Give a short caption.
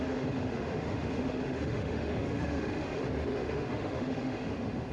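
Passenger coaches of a Pakistan Railways express train rolling past close by, their wheels running on the track in a loud, steady rumble.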